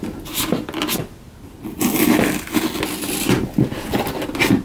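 Scissor points being pushed and worked into foam to poke holes, the foam crinkling and tearing in irregular scratchy bursts, with a short pause about a second in.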